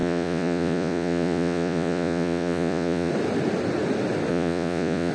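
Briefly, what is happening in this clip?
A river running steadily past, a constant rush of flowing water.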